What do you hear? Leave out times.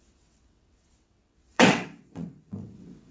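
Pool balls struck and knocking.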